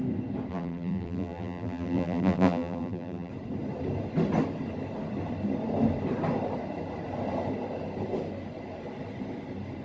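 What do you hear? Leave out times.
Passenger train running on the line, heard from the rear of the last carriage: steady rumble and rattle of wheels and carriage, irregular sharp clacks over rail joints, and a thin steady squeal from the wheels.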